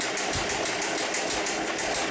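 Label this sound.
truck engine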